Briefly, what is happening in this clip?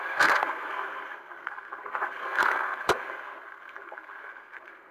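Water rushing and sloshing along a kayak as it is paddled through choppy water, with spray hitting the deck.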